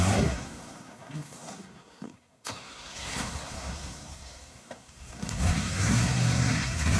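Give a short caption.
Jeep CJ5 engine crawling over rocks: low rumble that swells with short bursts of throttle and eases off between them, again and again.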